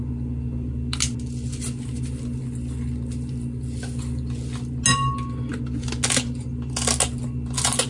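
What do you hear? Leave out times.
Kitchen scissors snipping green chili peppers over a glass mixing bowl.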